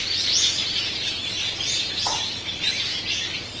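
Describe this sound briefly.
Many birds chirping and chattering at once in a dense, continuous chorus, with a few lower calls among them and a low steady hum beneath.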